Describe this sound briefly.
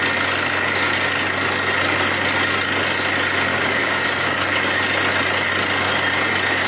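Truck-mounted borewell drilling rig running while drilling: a loud, steady machine noise of engine hum under a dense hammering hiss, without pause.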